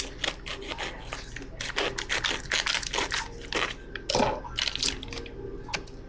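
Plastic packaging crinkling and tearing as it is handled and pulled open. The crackling is densest in the middle, with a few sharper snaps near the end.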